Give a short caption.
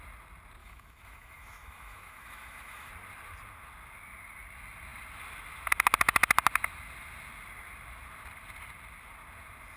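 Steady rush of wind over the camera microphone in flight under a paraglider.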